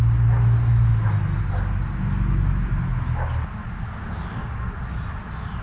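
Garden ambience: a steady high-pitched insect chorus with faint short bird chirps, over a low hum that drops away about two-thirds of the way through.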